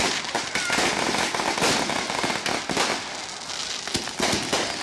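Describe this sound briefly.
Dense, continuous barrage of firecrackers and fireworks going off from many points at once, a non-stop rattle of sharp cracks and pops.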